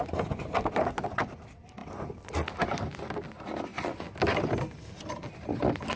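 Club Car Precedent's plastic body shell being worked down into place over the bumper: irregular scraping, rubbing and knocking of the panel, with a few sharper knocks near the end.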